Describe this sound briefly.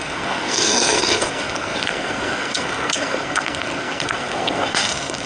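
Eating with chopsticks from a bowl: irregular sharp clicks of chopsticks against the bowl.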